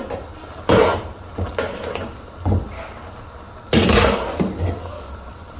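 Metal spoon knocking and scraping against a pot while stirring noodles: about six sharp clinks, the loudest about a second in and about four seconds in.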